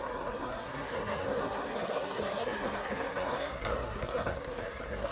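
Traxxas X-Maxx electric RC truck running while it tows a push reel mower, the mower's spinning reel cutting grass as it rolls; a steady whir with a few faint clicks.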